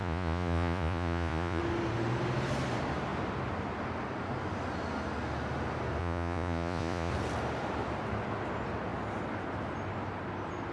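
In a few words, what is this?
diesel locomotive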